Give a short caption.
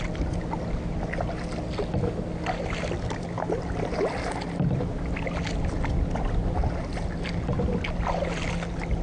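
Kayak paddle strokes: the blades dipping, splashing and dripping water in an uneven rhythm, with a few sharper clicks, over a steady low hum and rumble.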